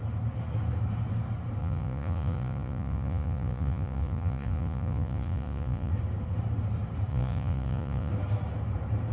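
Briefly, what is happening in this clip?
Duewag GT8N articulated tram heard from inside the passenger cabin while running: a steady low rumble with no pauses.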